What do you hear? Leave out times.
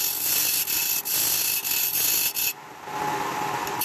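Wood lathe turning a wooden ring blank while a hand-held turning tool cuts into it: a steady scraping hiss of wood being shaved, broken by a few brief pauses when the tool is lifted off, over the hum of the lathe motor.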